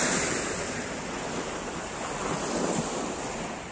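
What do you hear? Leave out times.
Small waves breaking and washing up a pebble beach.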